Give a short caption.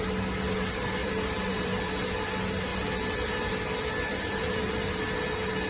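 Corrugated cardboard production line running: a steady machine whir and hum with a few constant tones, unchanging throughout.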